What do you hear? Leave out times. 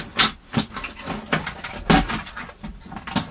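Irregular clicks and knocks of the Commodore Amiga A600's plastic case being handled and shifted, with cable plugs being pushed into its side ports.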